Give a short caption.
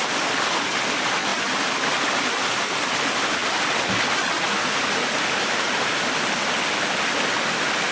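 Steady rush of flowing water, an even unbroken hiss of a stream's current.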